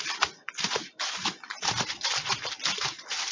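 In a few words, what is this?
footsteps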